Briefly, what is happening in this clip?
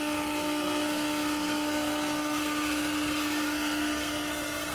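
Hydraulic baler's electric motor and pump running with a steady whine.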